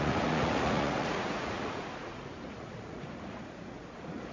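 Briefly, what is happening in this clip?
Ocean surf.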